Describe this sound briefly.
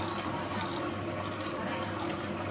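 Commercial planetary dough mixer running steadily, its motor humming and its gears and beater rattling as it mixes bread dough in a stainless steel bowl.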